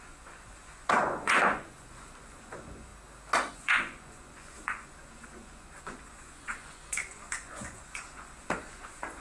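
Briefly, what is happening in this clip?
Billiard balls being struck and colliding on a carom table.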